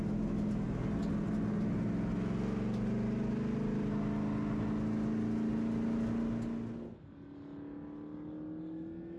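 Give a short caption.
LS V8 in a stock-car race vehicle at lapping speed, heard from inside the cockpit, its pitch rising and falling with throttle and lifts.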